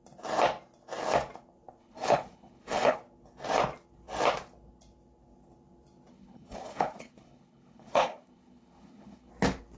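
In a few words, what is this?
knife chopping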